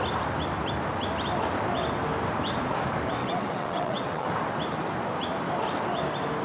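Small birds chirping: short, high chirps repeating about two or three a second over a steady outdoor hiss.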